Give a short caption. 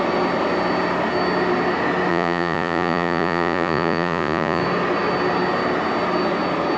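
Sanitaire SC679J commercial upright vacuum cleaner running steadily over carpet, its motor giving a high whine as it picks up clumps of lint and debris.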